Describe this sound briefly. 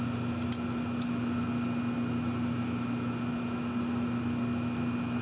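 Large chiller plant machinery running with a loud, steady low hum that holds one pitch.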